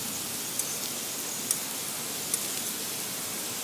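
Steady hiss of thin potato slices frying in olive oil on a stainless-steel teppanyaki griddle, with a few light clicks of metal tongs against the plate as the slices are turned.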